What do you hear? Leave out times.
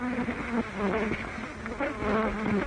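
Australian bush flies buzzing close around the microphone, their pitch wavering up and down as they circle, with a few short clicks among it.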